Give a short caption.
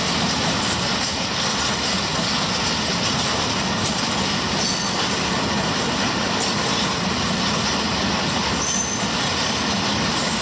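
Freight train of ballast hopper wagons hauled by an electric locomotive passing close by, wheels rumbling and clattering over the rail joints.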